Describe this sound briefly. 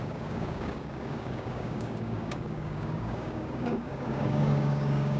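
GMC Syclone's turbocharged 4.3-litre V6 heard from inside the cab at track speed.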